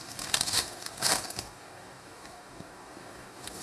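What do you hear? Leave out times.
Foil wrapper of a trading-card pack being torn open and crinkled by hand, faint.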